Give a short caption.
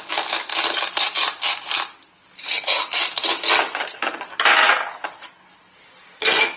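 Plastic toy knife cutting velcro-joined plastic toy fruit apart: several rasping rips of hook-and-loop fastener tearing.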